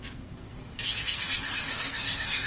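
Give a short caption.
Hand wet sanding of a primed 3D-printed plastic part with a foam sanding pad.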